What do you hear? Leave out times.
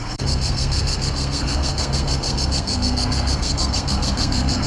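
A chorus of cicadas buzzing steadily and high-pitched.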